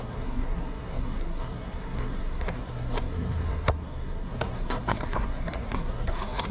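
Steady low engine rumble of a vehicle, with scattered light clicks and knocks.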